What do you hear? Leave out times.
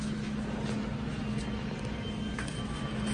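A steady low hum with a rumble beneath it: the room tone of a small shop.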